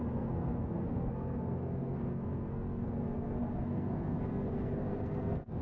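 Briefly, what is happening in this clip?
2014 Jaguar XKR's supercharged 5.0-litre V8 driven hard around a race track, heard from inside the cabin with road and tyre noise. The engine note rises and falls with acceleration and braking.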